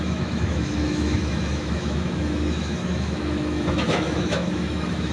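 Hitachi hydraulic excavator's diesel engine running under work with a steady drone, with a few sharp clanks about three and a half seconds in.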